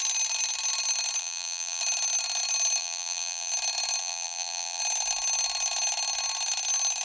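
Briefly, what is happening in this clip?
A mechanical clock's alarm bell ringing without a break, a bright metallic ring with many high overtones.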